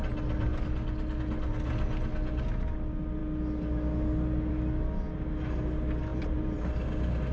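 Volvo EC60E mini excavator working, heard from the cab: a steady diesel engine drone with a hydraulic whine that breaks off and returns as the arm and bucket move. A few light clanks from the bucket and linkage.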